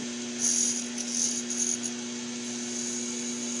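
Wood lathe running with a steady hum while a small wooden whorl spins on it. Short stretches of light, high scraping come from the wood being worked between about half a second and two seconds in.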